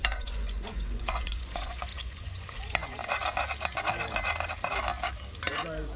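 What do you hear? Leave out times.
Garlic, ginger and hot pepper frying in oil in a metal pot, sizzling and crackling while a metal spoon stirs and scrapes against the pot.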